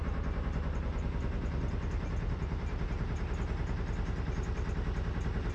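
Boat engine running steadily under way, a low even drone with a fast regular pulse.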